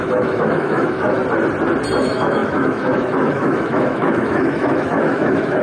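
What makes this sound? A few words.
ride-on train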